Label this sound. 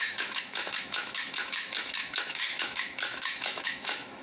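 pepper mill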